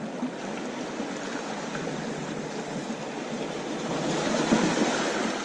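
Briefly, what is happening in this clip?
Calm sea washing against a rocky, pebbly shore: a steady hiss of small waves.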